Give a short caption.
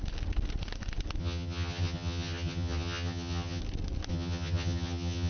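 Car driving on a wet road at about 55 km/h, heard from inside the cabin: a steady low road and engine rumble, with rain striking the windshield and roof in many sharp, irregular ticks.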